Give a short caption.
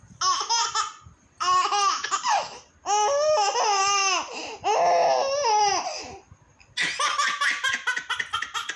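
Baby girl of about nine months laughing: repeated bursts of high-pitched giggling, broken by short pauses.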